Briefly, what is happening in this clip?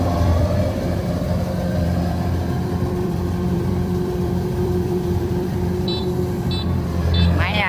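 Kubota DC-93 Extra combine harvester working at close range, cutting and threshing rice: a loud, steady low drone of engine and threshing machinery with chopped straw being thrown out the back.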